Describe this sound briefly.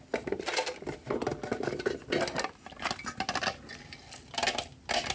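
Small plastic containers being opened, handled and tipped out over slime.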